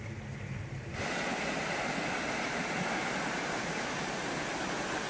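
Shallow river rapids running over rocks: a steady rushing of water. It is quieter at first and becomes louder and brighter about a second in.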